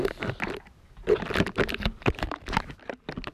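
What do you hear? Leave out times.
Close handling noise on a camera taped to a toy R/C blaster mech: fingers rubbing and knocking on the camera and tape, a rapid run of clicks and crackles.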